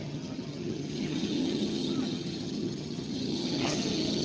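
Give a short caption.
Autocross race cars' engines revving on a dirt track, their pitch rising and falling again and again as the drivers accelerate and lift off.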